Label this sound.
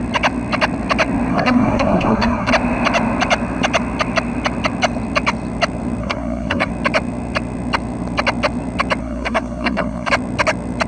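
nest box taps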